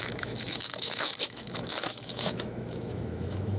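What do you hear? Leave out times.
Foil wrapper of a Topps baseball card pack being torn open and crinkled.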